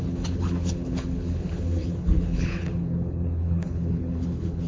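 Steady low hum inside a gondola cabin travelling along its cable over a gorge, with a few faint clicks and a low thump about two seconds in.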